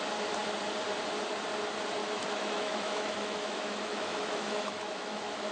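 Three-head flat-bed labeling machine with a suction conveyor running: a steady hum of its suction fan and belt drive, a few even tones over a constant rush of air.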